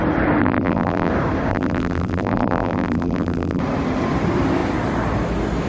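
UPS Boeing 747 freighter's four jet engines at takeoff power, a steady rumbling roar as the plane climbs away, with a faint wavering hum underneath.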